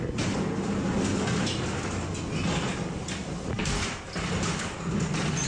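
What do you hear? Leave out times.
Supercar ghost train car rumbling along its track in the dark.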